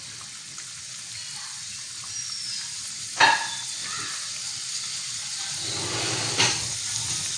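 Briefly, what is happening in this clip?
Dough-wrapped banana roll (pazham niravu) sizzling steadily as it deep-fries in hot oil in a pan.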